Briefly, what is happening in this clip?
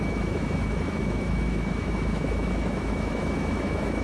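Eurocopter EC135 twin-turbine helicopter heard from inside the cabin during landing: steady rotor and engine noise with a constant high whine.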